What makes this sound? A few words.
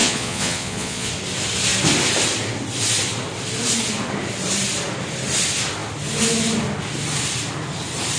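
broom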